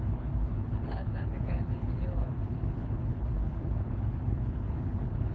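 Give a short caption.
Steady low rumble of a car heard from inside its cabin, the engine and road drone even throughout.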